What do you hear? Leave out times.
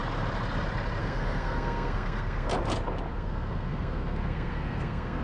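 Heavy-equipment diesel engines running steadily at idle, a constant low rumble.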